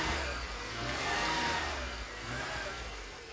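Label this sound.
car engine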